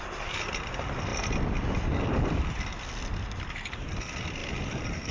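Steady rumble of a Trikke's small wheels rolling over rough concrete, picked up close by a camera mounted low on the vehicle, with the level swelling and easing as it goes.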